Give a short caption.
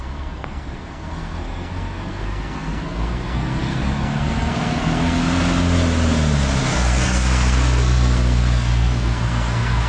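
A box truck drives up and passes on a wet road. Its engine note falls in pitch as it goes by.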